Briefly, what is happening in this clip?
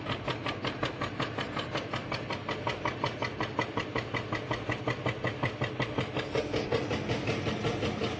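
Stainless-steel preserved-fruit dicing machine running: a steady motor hum under a fast, even chopping beat from its cutting blades as it dices sticky candied fruit into cubes.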